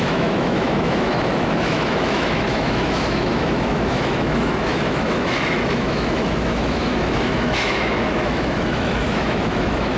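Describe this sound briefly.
NYC subway work train of R77E electric locomotives with a diesel locomotive at the rear rolling through an underground station: steady, loud rumble with wheels clacking over rail joints.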